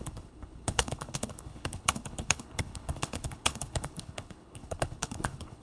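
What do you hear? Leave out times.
Typing on laptop keyboards, the keys clicking in quick irregular runs: first the Dell XPS 17 9700's keyboard.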